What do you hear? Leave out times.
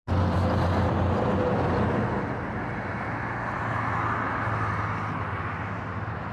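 Highway traffic passing close by.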